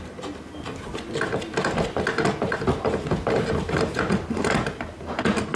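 Brass hardline pin connector being screwed by hand into the threaded side port of a metal line extender housing: a quick, irregular run of small metallic clicks and scrapes from the threads, stopping just before the end.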